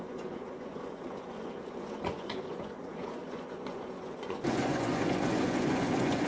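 Blue crabs in coconut milk simmering and bubbling in a frying pan, with two light knocks of a wooden spoon against the pan. The bubbling becomes suddenly louder about four and a half seconds in.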